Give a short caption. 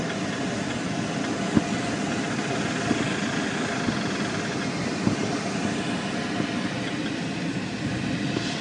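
Steady in-flight cabin noise of a light aircraft, airflow and drone, with a faint high whistle that comes and goes several times.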